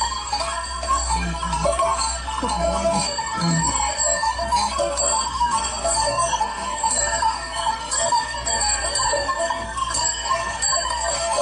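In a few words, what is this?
sheep bells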